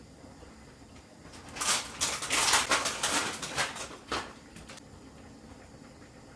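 Crinkling and rustling of a plastic packet of seasoned laver (gim) being handled and opened, a rapid crackle that starts about one and a half seconds in and lasts about three seconds.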